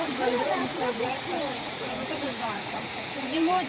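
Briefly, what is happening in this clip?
Background chatter of people talking, over a steady hiss.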